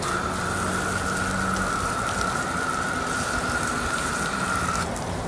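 Garden hose spray nozzle spraying water over a fishing rod and reel, rinsing soap off: a steady hiss of spray with a thin steady whine alongside, both easing off about five seconds in.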